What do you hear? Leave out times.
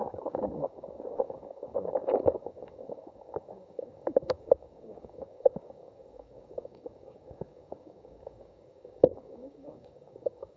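Raindrops hitting a smartphone lying in the grass.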